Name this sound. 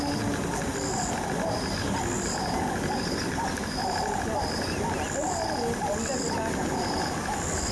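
insects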